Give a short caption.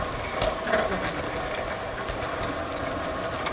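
Garden-railway model train on LGB track, heard from a camera riding on it: a steady motor and wheel running noise with frequent clicks from the track.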